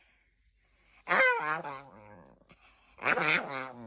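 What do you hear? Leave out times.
A large black dog vocalizing in its sleep.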